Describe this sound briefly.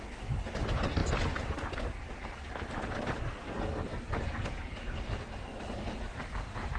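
Mountain bike rolling fast down a dirt and rock-slab trail: tyres running over the ground and the bike clattering over bumps.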